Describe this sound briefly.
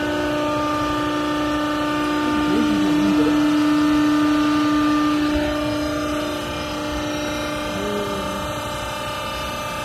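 Hydraulic power unit of a vertical used-clothes baler running with a steady hum while the press plate compresses the load.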